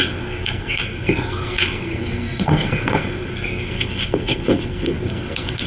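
A knife cutting through a raw apple held in the hand: scattered light, crisp clicks and snaps as the blade cuts into the firm flesh, with two sharper snaps, about a third of half a second in and almost two and a half seconds in.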